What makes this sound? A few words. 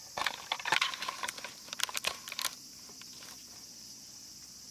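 rattling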